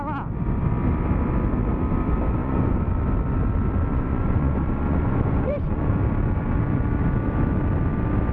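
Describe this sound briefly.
Honda CB600F Hornet's inline-four with an Atalla 4x1 exhaust, cruising at a steady highway speed under heavy wind rush on the microphone. The engine note holds nearly level, with a few brief dips.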